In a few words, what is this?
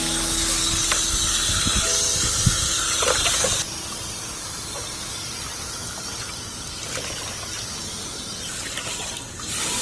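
garden hose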